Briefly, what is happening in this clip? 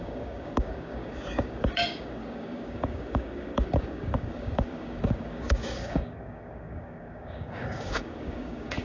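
Irregular sharp clicks, knocks and light clinks of small hard objects being handled, about fifteen at uneven intervals, with a few brief rustles.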